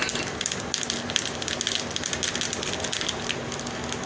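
Mustard seeds and urad dal sizzling in hot oil in a small pan, with a dense run of irregular pops and crackles. This is the tempering (thalippu) frying in oil that is hot enough to make the seeds splutter.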